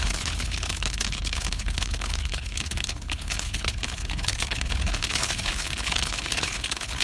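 Hailstones pelting an SUV's roof, windshield and hood, heard from inside the cabin as a dense, steady patter of small hits over the low rumble of the vehicle driving.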